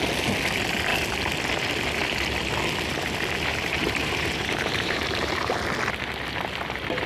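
Whole rabbits deep-frying in a large iron kadai of hot oil: a steady sizzle full of small crackles that eases slightly near the end. A single sharp click comes near the end.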